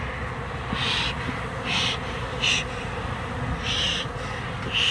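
Swarm of Africanized honeybees buzzing around an opened wild hive in a tree trunk. A short high call repeats about once a second over the hum.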